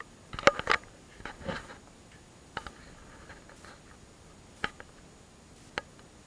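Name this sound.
handling noise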